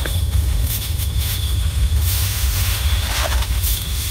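Wet mud being scraped and packed by hand around a wicker basket trap in a shallow stream: a few soft scrapes and rustles about two and three seconds in, over a steady low rumble and a thin, steady high insect-like tone.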